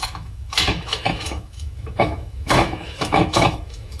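Scattered light clicks and taps as a piece of steel angle iron, with bolts started through it, is shifted by hand against the sheet-metal housing of an electric hoist to line up its bolt holes.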